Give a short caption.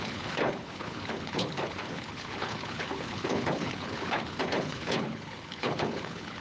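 Outdoor storm wind and rain on a camcorder's microphone.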